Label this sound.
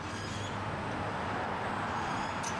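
traffic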